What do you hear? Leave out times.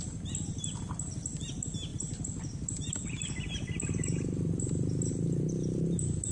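Waterside ambience: insects trilling steadily at a high pitch.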